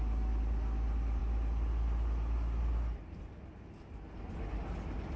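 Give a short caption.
Leyland O.680 six-cylinder diesel of a 1973 Bristol RELH6L bus pulling hard, heard from inside the saloon: a deep, loud engine drone with a faint rising whine.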